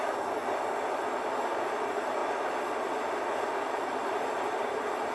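Bernzomatic handheld torch on a yellow MAP-Pro cylinder burning with a steady rushing roar, its flame held against the top of a ceramic fiber blanket. The roar cuts off suddenly just before the end as the torch is shut off.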